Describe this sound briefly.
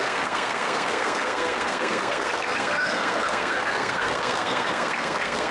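An audience applauding steadily, a sustained round of clapping.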